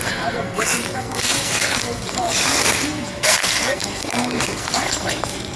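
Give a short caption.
A woman's voice talking at a distance, too faint to make out, with footsteps crunching through dry leaves and twigs.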